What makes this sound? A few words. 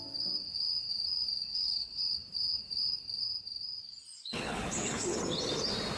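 insect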